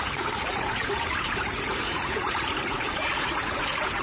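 Shallow stream running over rocks, a steady babble of water, with a single sharp click near the end.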